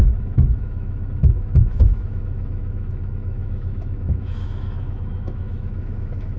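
A steady low hum inside a car with the ignition on, under a quick run of about six sharp, heavy knocks in the first two seconds.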